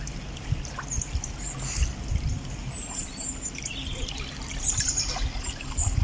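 Small waves washing and trickling at the edge of a sandy beach, a soft steady wash with a low rumble underneath.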